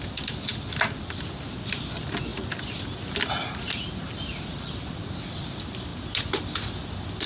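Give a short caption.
Torque wrench ratcheting on a Mercedes oil filter housing cap as it is tightened to 18 lb-ft: a string of sharp, irregular clicks, with a few short scrapes of the socket and cap between them.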